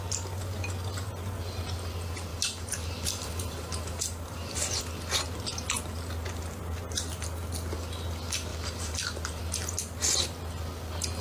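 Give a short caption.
Close-up eating sounds: wet slurping and chewing of wontons in spicy soup, with many short lip and mouth clicks. A steady low hum runs underneath.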